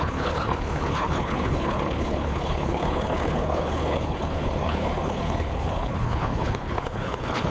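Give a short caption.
Go-kart engine running hard under racing, its pitch rising and falling as the throttle is opened and closed, over a constant rush of noise.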